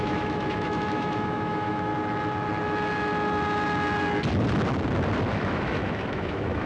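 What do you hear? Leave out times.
Dense, continuous battle din of anti-aircraft gunfire, explosions and aircraft engines during an air attack on a carrier, with sustained pitched tones coming and going over it.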